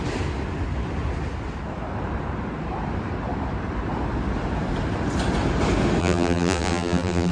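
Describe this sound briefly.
New York City subway trains running across a steel bridge with a steady heavy rumble.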